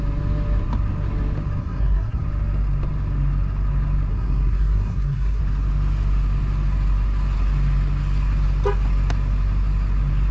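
Ford F-250 Super Duty's 7.3 Powerstroke turbo-diesel V8 running with a steady low rumble.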